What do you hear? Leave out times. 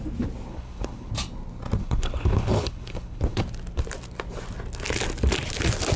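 Plastic shrink wrap being torn off a sealed trading-card box and crumpled by hand.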